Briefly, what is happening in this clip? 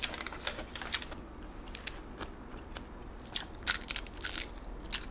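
Close-miked eating: a person chewing and crunching a meal of rice, crisp fried danggit (dried fish) and beef tapa eaten by hand, with many small irregular clicks and a few louder crunchy rustles.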